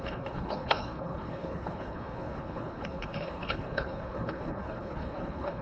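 Scattered light metallic clicks as steel bolts are picked up and set into the bolt holes of a Cub Cadet hydrostatic transmission's cover, with one sharper click about half a second in.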